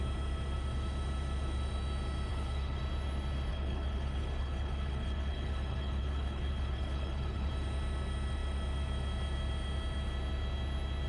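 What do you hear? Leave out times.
Helicopter in flight, heard inside the cabin: a steady, loud deep drone with several constant whining tones above it.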